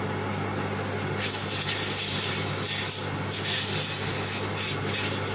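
Repeated bursts of high hissing that start about one and a half seconds in and come and go, over a steady low electrical hum that starts at the outset.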